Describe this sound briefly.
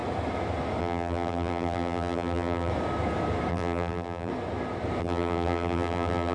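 Qube RL-class diesel-electric locomotives standing with engines running: a steady, loud engine hum with a steady high whine over it.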